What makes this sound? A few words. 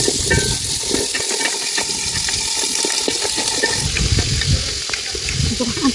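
food into pot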